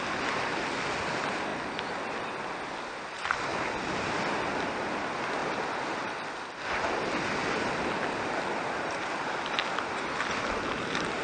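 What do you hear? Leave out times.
Azov Sea surf breaking and washing up a sandy shore.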